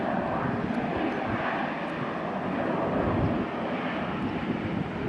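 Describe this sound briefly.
Jet engines of a Batik Air Boeing 737-800 (CFM56-7B turbofans) as the airliner lands, with a steady rush on final approach.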